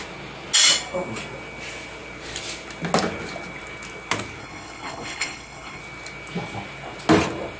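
Metal ladle clinking and knocking against a stainless steel stockpot while chicken is stirred in boiling water. There are two sharp knocks about a second apart near the start, a couple of lighter ones in the middle and another sharp knock near the end.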